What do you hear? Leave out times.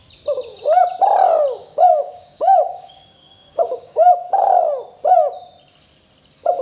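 Spotted dove (tekukur) cooing.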